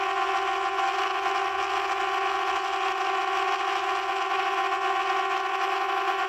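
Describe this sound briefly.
Quadcopter drone's propellers whining steadily at one pitch over a hiss.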